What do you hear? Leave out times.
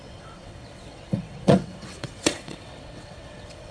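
A cricket ball delivered by a bowling machine and struck by the bat: a dull thump.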